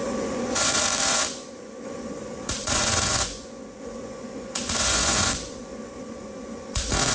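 MIG welder laying four short tack welds on the car's sheet-steel inner fender panel, each a crackling sizzle of under a second that starts with a sharp click, about two seconds apart.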